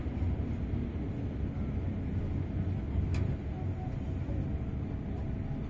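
MTR Island Line M-Train running through the tunnel into a station platform, a steady low rumble heard from inside the carriage, with one sharp click about three seconds in.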